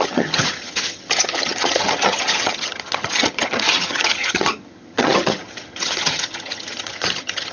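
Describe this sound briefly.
Foil wrappers of Panini Prizm football card packs crinkling as the packs are handled and shuffled. It comes and goes.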